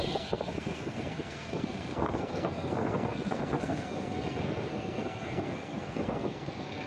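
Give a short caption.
Wind buffeting the microphone in uneven gusts, over a faint steady drone of distant city noise, with a few faint high chirps.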